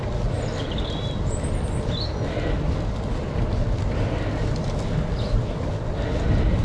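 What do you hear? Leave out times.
Riding noise from a moving bicycle.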